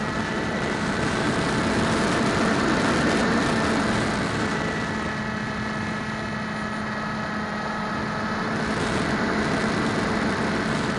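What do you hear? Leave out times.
Wind rushing over the onboard camera of an RC floater jet model plane in flight.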